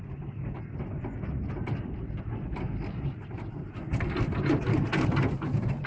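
Chairlift ride with a steady low rumble, and a louder rattling clatter in the second half as the chair passes a support tower.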